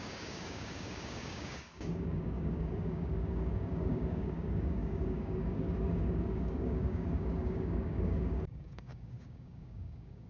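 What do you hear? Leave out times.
JR 285 series sleeper train running, heard from inside the car: a steady low rumble with a hum.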